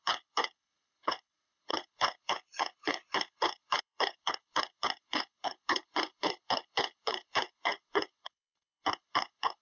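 Short clicking blips repeating about four a second, the sound of a video being stepped through frame by frame in an editor, with brief pauses near the start and about two thirds in.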